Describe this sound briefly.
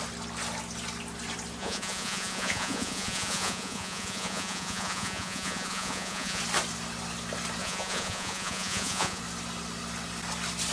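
Running water pouring over cut napa cabbage in a plastic basket as gloved hands rinse and turn the leaves, with frequent sharp clicks and knocks from the handling.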